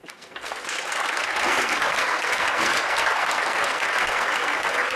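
An audience applauding. The clapping swells over the first second, then holds steady.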